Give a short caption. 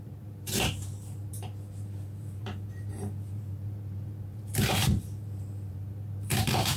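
Kitchen knife chopping an onion on a wooden chopping board: a few sharp knocks of the blade on the board at irregular intervals, the later ones in quick clusters of strokes.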